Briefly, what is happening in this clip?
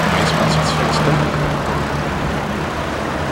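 City street traffic: cars passing by.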